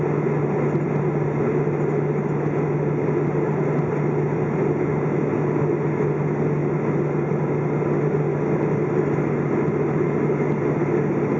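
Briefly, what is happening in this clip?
Steady cabin roar of a KLM Boeing 777-200 on final approach, heard from a window seat over the wing beside its GE90 engine: engine drone and rushing air with a low, even hum, unchanging throughout.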